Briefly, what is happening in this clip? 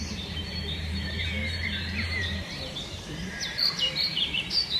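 Songbirds singing and calling from the trees: many short high chirps and quick falling notes, overlapping, with a thin steady high tone underneath.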